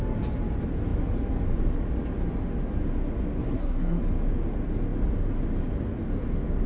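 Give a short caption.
Steady low rumble of a New York City Q subway train running, heard from inside the car.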